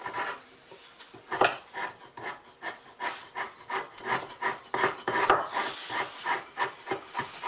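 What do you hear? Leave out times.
Chef's knife shaving and chopping a hard cake of palm sugar on a wooden cutting board.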